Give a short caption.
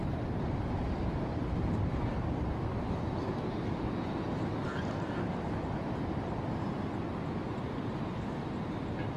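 Steady distant harbour rumble and hiss: the low drone of ship and tugboat engines carried across open water, with a few faint short calls.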